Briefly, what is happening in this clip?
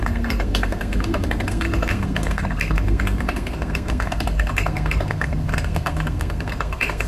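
Typing on a KBD67 Lite mechanical keyboard in a smoke polycarbonate case with Durock L7 linear switches.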